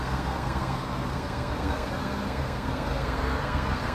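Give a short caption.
Steady road noise heard from inside a moving car: a low rumble of engine and tyres with an even hiss.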